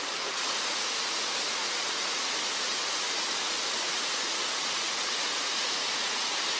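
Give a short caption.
Steady rushing of a large waterfall in heavy flow, an even hiss of falling water.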